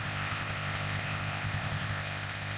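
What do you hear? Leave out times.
Cessna 150's Continental O-200 four-cylinder engine and propeller running at low power, a steady, unbroken drone.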